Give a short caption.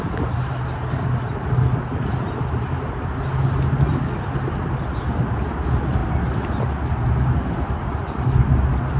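Outdoor background: many faint, short bird chirps over a low rumble that swells and fades.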